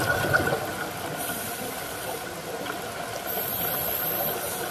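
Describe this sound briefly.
Underwater sound picked up by a diver's camera.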